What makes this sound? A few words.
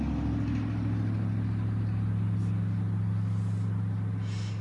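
rumble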